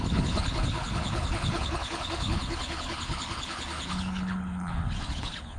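Radio-controlled flapping-wing ornithopter flying overhead: its motor and wing drive make a mechanical whir with a quick, even flapping beat, fading out about three and a half seconds in. Crickets chirp near the end.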